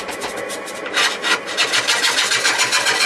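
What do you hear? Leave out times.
Hand rasp scraping along the live edge of a zelkova slab in quick, even back-and-forth strokes, grinding off decayed wood.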